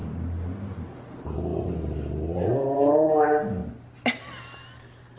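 Husky making low, rough growling play-noises, then a drawn-out call that rises and falls in pitch for about a second, about two and a half seconds in. A sharp click follows shortly after.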